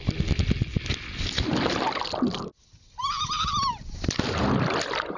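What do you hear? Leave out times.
Water splashing and sloshing as a person plunges through a tube into a pool.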